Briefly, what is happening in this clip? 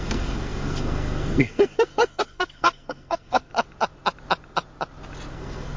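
Car engine running steadily at idle.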